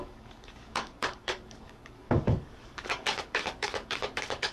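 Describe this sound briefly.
A deck of tarot cards being shuffled.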